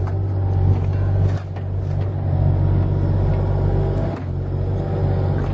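An engine running steadily with a low, even hum, and a few faint knocks over it.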